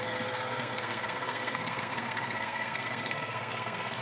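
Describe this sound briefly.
Electric motor of a screw-type barrel pump running steadily, a continuous hum and whine made of several steady tones, as the pump draws a thick liquid out of the drum.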